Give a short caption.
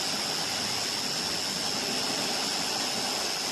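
Tall waterfall in heavy flow: a loud, steady rush of falling water crashing into its plunge pool.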